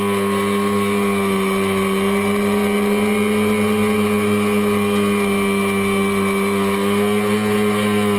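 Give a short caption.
Tricopter's electric motors and propellers running with a steady whine, heard up close from a camera mounted on the craft. The pitch steps up and down several times as the throttle changes in flight.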